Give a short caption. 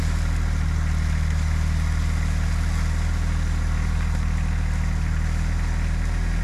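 Compact tractor's engine running steadily.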